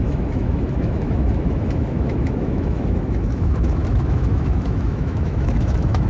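Strong, gusting onshore wind buffeting a roof-top tent, heard from inside: a steady heavy rush with rumble in the low end and a few sharp ticks from the shaking tent.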